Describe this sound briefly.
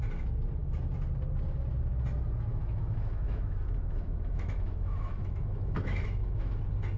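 Bus on the move, heard from on board: a steady low rumble of engine and road.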